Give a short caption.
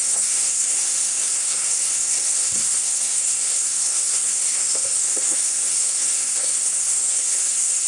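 Minced meat sizzling steadily in oil in a frying pan, with a spatula knocking and scraping against the pan every so often as it is stirred.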